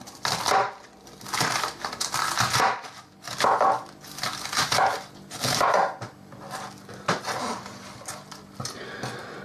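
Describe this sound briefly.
Iceberg lettuce being sliced with a large kitchen knife on a cutting board.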